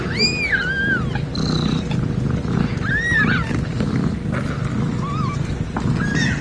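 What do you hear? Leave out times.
Siberian mother cat purring steadily.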